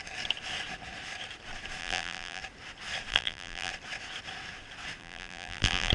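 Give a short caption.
Saddle and tack creaking and rubbing as a mule walks under its rider.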